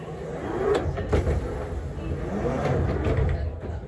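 London Underground Central Line train's sliding doors shutting with a couple of knocks about a second in, just after the door-closing tone stops, followed by a low rumble from the train that builds for the next few seconds.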